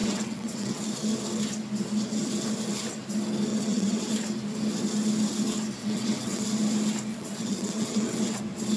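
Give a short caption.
CNC steel wire straightening and cutting machine running: a steady hum from the straightening and feed drive.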